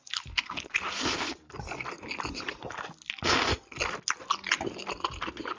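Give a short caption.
Close-miked eating of black-bean-sauce ramen noodles and green onion kimchi.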